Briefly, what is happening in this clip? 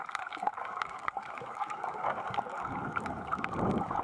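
Muffled underwater water noise heard through a submerged camera: a steady hiss with frequent faint clicks.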